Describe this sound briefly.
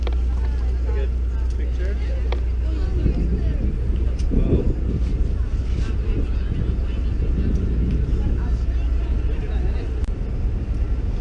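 Steady low rumble with indistinct voices of people in the background.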